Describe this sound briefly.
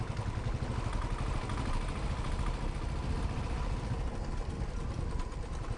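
Motorcycle engine running steadily while riding, a continuous low-pitched drone with no change in pace.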